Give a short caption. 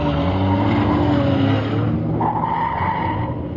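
Car engine revving up and falling back over and over as a car drifts, its tyres skidding and squealing on the asphalt.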